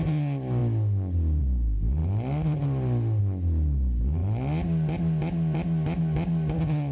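Honda Civic FD exhaust with a Greddy axle-back muffler and the resonator deleted, as the engine is free-revved. The note falls from a rev, rises and drops in a quick blip about two seconds in, then climbs again and is held for a couple of seconds before falling back near the end.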